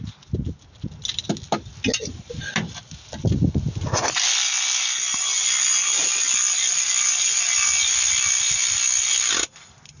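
Metal clinks and knocks of tools and bolts for a few seconds, then a cordless electric ratchet runs steadily for about five seconds, driving down an AC compressor mounting bolt, and stops abruptly.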